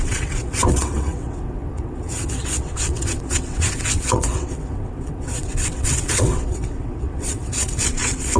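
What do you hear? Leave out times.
A Chinese cleaver slicing a pear on a wooden chopping board: crisp cutting through the fruit's flesh.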